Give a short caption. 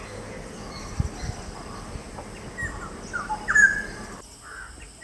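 Black-hooded oriole calling.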